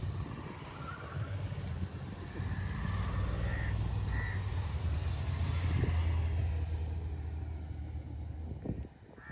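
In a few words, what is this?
road traffic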